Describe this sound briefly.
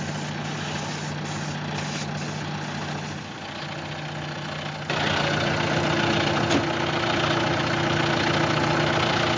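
John Deere tractor's diesel engine idling steadily.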